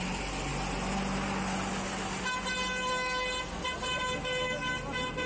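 Vehicle horn honking about two seconds in: one long blast, then a few short toots, over steady street traffic noise.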